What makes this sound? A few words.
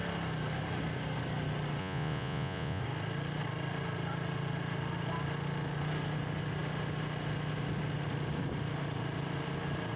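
motorcycle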